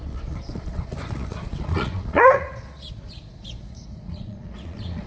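A dog barks once, loudly, about two and a half seconds in, with faint bird chirps in the background.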